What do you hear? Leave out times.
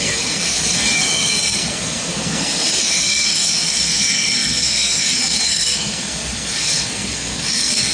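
Plastic sheet extrusion line running: a steady machine hum with continuous mechanical noise.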